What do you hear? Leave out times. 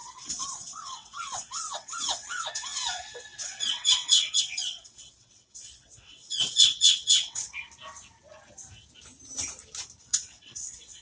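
Caged American pit bull terriers whining, the pitch wavering up and down, while held back from their food until given the signal to eat. Repeated loud bursts of fast, high-pitched chirping sound over the whining.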